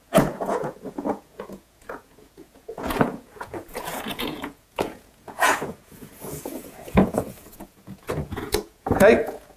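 Cardboard and foam packaging being handled: a box sliding and knocking against its carton, with polystyrene end caps and a soft plastic-foam wrap rustling and scraping, in scattered short knocks and rustles.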